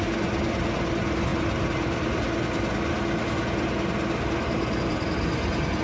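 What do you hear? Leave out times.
Electric industrial drum wood chipper running: a steady mechanical drone with a constant hum, slowly growing louder.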